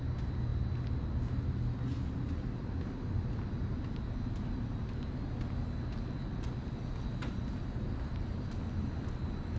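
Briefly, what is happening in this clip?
Outdoor ambience: a steady low rumble, with a faint high steady whine through most of it and a few faint ticks.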